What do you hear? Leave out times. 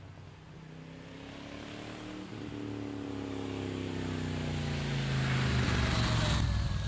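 Moto Guzzi V7 Racer's air-cooled V-twin, its dB killer fitted in the exhaust, riding the bends with its engine pitch sweeping up and down.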